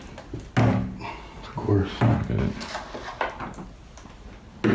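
Two sharp, hollow knocks about four seconds apart, one near the start and one near the end, with softer clatter and handling knocks between them: hard objects being bumped and set down in a small tiled shower.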